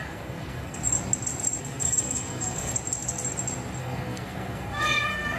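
Grey tabby cat meowing twice: a short meow at the start and another about four and a half seconds in.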